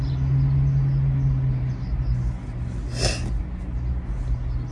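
A person who has been crying sniffs sharply once, about three seconds in, over a steady low hum that drops away about two seconds in.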